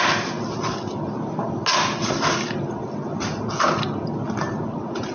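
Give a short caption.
Kitchen knife cutting on a plastic cutting board: scattered chopping strokes.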